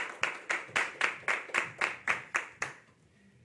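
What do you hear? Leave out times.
A small audience applauding.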